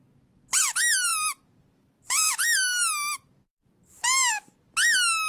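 A series of high-pitched squeals, each rising and then sliding down in pitch, with short gaps between them; the last one levels off and is held for over a second.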